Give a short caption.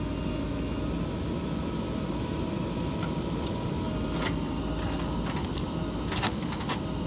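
JCB 3DX backhoe loader's diesel engine running steadily as the rear backhoe arm digs.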